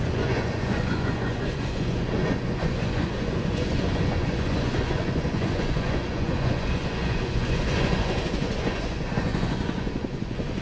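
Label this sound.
freight train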